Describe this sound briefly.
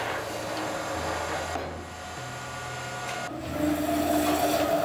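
Woodworking machines running: a horizontal boring machine's drill bit turning as a board is fed against it.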